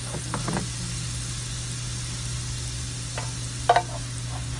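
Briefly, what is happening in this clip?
Asparagus spears frying in butter in a hot pan, with a steady sizzle, while a wooden spatula stirs them, knocking and scraping against the pan at irregular moments.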